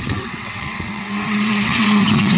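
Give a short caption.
Rally cars at full throttle on a tarmac special stage, in three short clips cut together: each engine revs hard and climbs in pitch, drops at each gear change and climbs again as the car approaches and passes.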